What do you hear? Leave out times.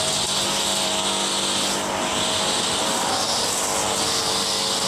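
Back-yard ambience.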